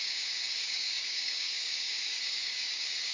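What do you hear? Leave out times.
Cicadas calling in a continuous high-pitched drone.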